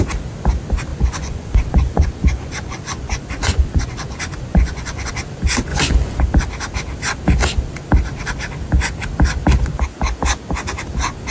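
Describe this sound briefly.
Pen writing on paper: a quick, irregular run of nib scratches and taps, with soft low thuds underneath.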